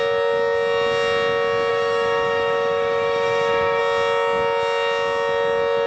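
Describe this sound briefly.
Emergency Alert System-style alarm tone: a steady chord of several pitches held unbroken, without rising or falling.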